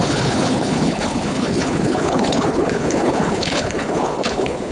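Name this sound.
rushing water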